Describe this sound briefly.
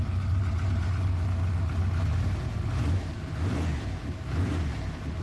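Turbocharged car engine with FiTech fuel injection running on E85, idling steadily.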